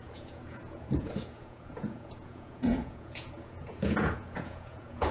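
Handling noises on a tabletop: a handful of short, irregular taps and rustles as craft materials are moved about, the loudest a little over four seconds in.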